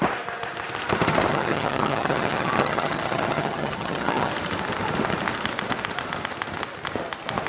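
Paintball markers firing rapid strings of shots, several guns going at once, in quick even runs of pops that start about a second in and carry on through the rest.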